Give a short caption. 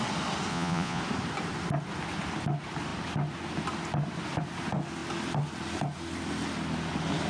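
A hand-forged steel kitchen axe (cleaver) chopping down onto a round wooden chopping board, cutting green stalks and a round green fruit.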